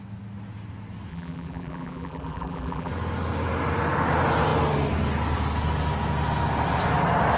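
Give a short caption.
Road traffic.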